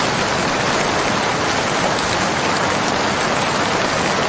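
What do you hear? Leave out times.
Steady rain falling, an even hiss of many drops that keeps the same level throughout.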